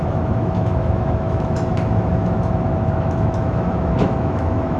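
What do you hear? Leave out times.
Steady running noise of an MTR M-Train heard from inside the passenger car.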